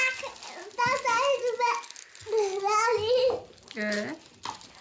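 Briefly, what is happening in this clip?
High-pitched voices of young children talking and calling out in several short phrases.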